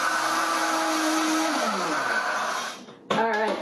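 Vitamix high-speed blender running steadily while blending a thick avocado crema. The motor is switched off about one and a half seconds in and its pitch falls as it winds down to a stop.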